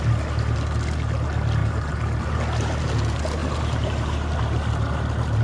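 A boat's motor running steadily while underway, a constant low drone, with water rushing past the hull.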